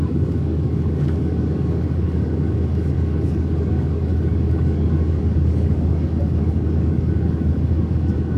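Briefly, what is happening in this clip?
Steady low rumble of a Boeing 737-700's CFM56-7B engines and airflow, heard inside the cabin during the climb after takeoff.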